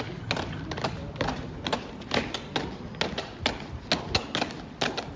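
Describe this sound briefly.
Boots of a squad of soldiers marching on a tarmac parade ground.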